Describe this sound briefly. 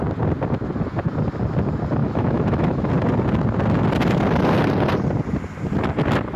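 Loud, uneven wind rushing and buffeting the microphone of a car moving at highway speed, with road noise underneath.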